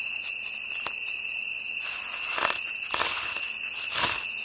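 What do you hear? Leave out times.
Crickets chirring steadily in a high, fast trill.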